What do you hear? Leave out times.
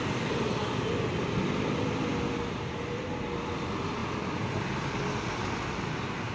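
Heavy road traffic: large bus engines running at low speed as coaches creep past close by, over a steady rumble of jammed traffic.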